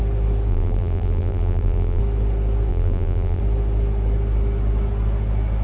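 TSUZUMI TDG 50 kVA silent diesel generator running steadily inside its sound-proofed canopy, its 4108D four-cylinder water-cooled engine giving a steady low drone with a steady higher hum over it. It gets slightly quieter near the end.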